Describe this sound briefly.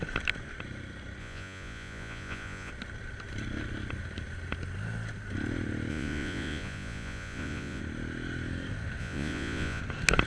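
Twin-cylinder BMW GS adventure motorcycle riding along a rutted dirt lane, the engine rising and falling in pitch as it accelerates and eases off. Sharp knocks and clatters come from the bike jolting over bumps.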